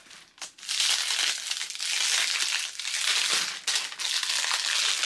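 Clear plastic wrapping crinkling as it is handled and pulled off a new sneaker: a few light crackles, then near-continuous crinkling from about a second in.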